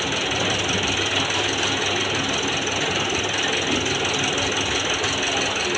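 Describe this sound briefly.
Steady background hum and hiss.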